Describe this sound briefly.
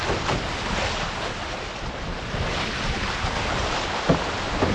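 Wind buffeting the microphone over water rushing and slapping against an OC1 outrigger canoe running downwind through chop, with paddle strokes and spray splashing now and then.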